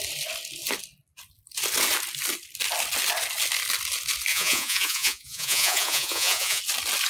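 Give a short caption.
Black plastic stretch wrap being pulled and torn off a monitor stand base by hand, crinkling and tearing in long stretches and short bursts.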